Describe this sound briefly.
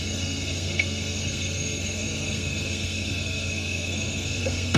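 Samsung Voyager 6 SV0844A hard drive spinning steadily.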